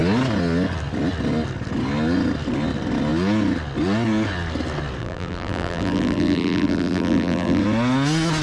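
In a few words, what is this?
dirt bike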